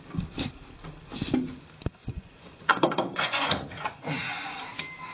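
Irregular knocks, clicks and scraping as a starting battery is set in place and its terminal clamps are handled and fitted.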